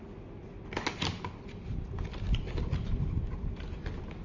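Cardboard and plastic packaging being handled as a mouse box is opened and its inner tray slid out: scattered rustles and small clicks, busiest about a second in and again near the end.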